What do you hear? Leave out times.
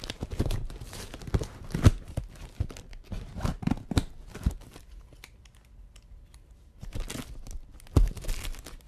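Packing tape being cut with scissors and torn off a cardboard box, with crinkling and rustling of tape and cardboard in short scratchy strokes.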